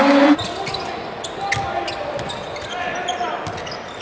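Basketball game sound in an arena: a ball bouncing on the hardwood court over a low crowd murmur, with a brief voice in the first half second.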